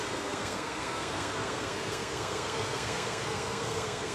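Steady mechanical drone of a tanker ship's engines and deck machinery, an even hum with no change in level.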